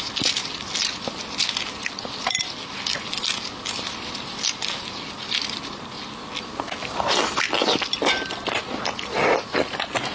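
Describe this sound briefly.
Close-miked eating sounds: eggshell of five-spice marinated fertilized eggs (活珠子) crackling as gloved fingers crack and peel it, mixed with wet chewing and mouth smacks.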